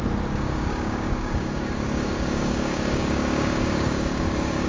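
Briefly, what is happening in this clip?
ATV (quad bike) engine running steadily under way, with an even drone that holds at one pitch throughout.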